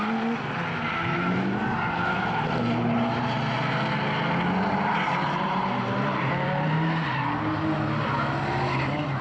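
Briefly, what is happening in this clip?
Drift cars' engines revving hard, the pitch rising and falling with the throttle, over the steady screech of spinning rear tyres as the cars slide sideways.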